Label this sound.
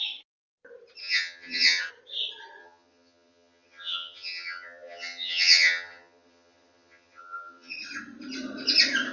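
cockatiel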